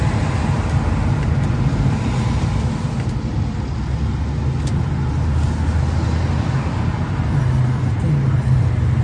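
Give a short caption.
Steady low rumble of a car's engine and tyres heard from inside the cabin while driving on an expressway.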